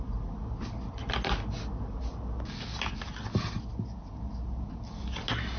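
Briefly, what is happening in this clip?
Small leather pieces and a wooden edge burnisher handled and set down on a cutting mat.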